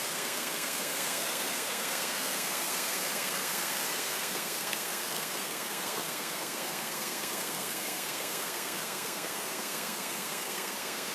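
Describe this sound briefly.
Steady rush of flowing water, an even hiss that holds without pause.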